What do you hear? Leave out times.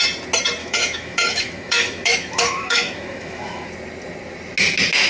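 A spoon knocking and scraping against a ceramic plate in many short clinks as chicken pieces are pushed off it into a cooking pot.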